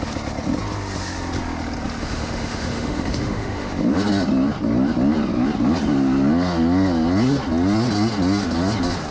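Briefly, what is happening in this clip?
Enduro motorcycle engine being ridden off-road, its revs rising and falling quickly and continuously.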